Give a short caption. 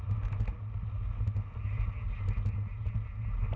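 Wind buffeting the microphone of a bicycle-mounted action camera at racing speed: a loud, steady low rumble.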